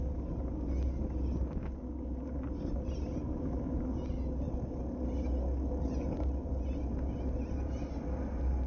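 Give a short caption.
Wind noise on the microphone of a camera mounted on a moving bicycle, over the steady hum of the bike rolling along the path.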